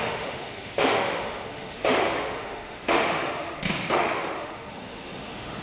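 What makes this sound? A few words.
hammer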